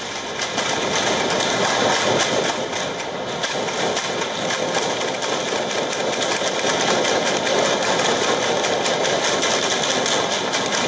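A dense, continuous crackle of rapid gunfire, many shots packed together, from an exchange of fire between gunmen and troops. It holds at a steady level, and no single shot stands out.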